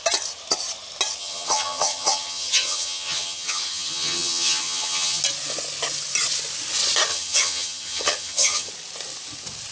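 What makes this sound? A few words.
frying food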